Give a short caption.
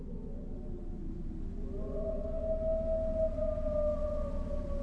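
Ambient soundtrack drone: a low rumble swelling steadily in volume.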